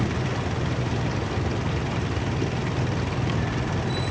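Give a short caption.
Boat engine running steadily with an even low hum.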